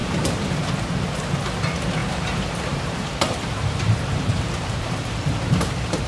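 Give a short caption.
Steady rain falling, with scattered sharp drop ticks.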